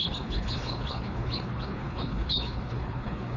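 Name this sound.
house finch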